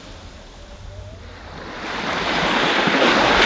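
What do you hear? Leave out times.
Waves breaking and washing up a shore.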